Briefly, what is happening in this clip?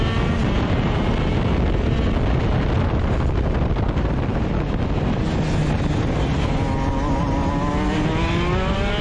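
Shifter kart engine running hard on track.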